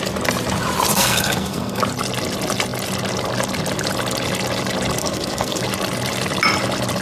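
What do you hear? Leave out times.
Chicken curry simmering and bubbling in a steel pot.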